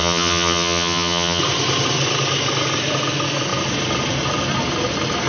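Pillar drill running with a large hole saw fitted: a steady, loud whir with a low hum underneath.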